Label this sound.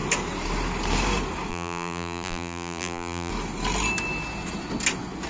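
truck engine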